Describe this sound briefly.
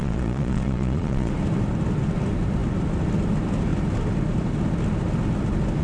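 Steady low rumble of a car driving at road speed, heard from inside the cabin: tyre and engine noise.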